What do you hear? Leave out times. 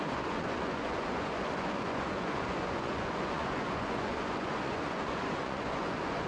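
Steady, even rush of a mountain river's flowing water.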